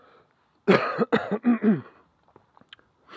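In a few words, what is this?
cough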